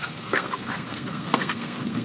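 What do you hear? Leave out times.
A dog panting as it plays with a basketball, with scattered taps, knocks and rustles throughout.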